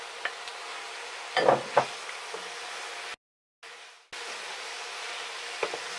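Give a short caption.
Chicken pieces and onion-spice paste sizzling in a non-stick frying pan, stirred with a slotted wooden spatula that scrapes and taps against the pan.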